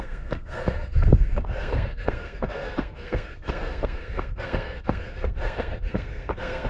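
A runner's footsteps on a country lane, about three strides a second at a steady pace, with the runner's hard breathing between them. A brief low rumble a little over a second in is the loudest moment.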